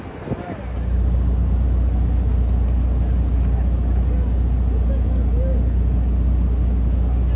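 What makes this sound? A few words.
rumble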